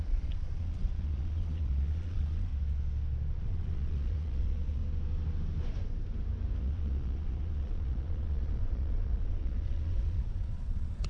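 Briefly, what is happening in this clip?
Steady low rumble of a bus's engine and road noise heard from inside the vehicle, with a few faint clicks and rattles.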